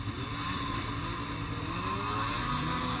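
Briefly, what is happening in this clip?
Snowmobile engines.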